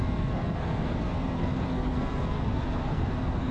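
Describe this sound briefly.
Junak M12 motorcycle engine running at a steady cruising speed, its even engine note mixed with heavy wind and road noise.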